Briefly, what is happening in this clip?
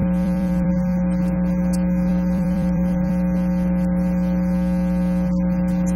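Steady electrical mains hum: a constant low buzz with several fainter higher tones stacked above it, unchanging throughout.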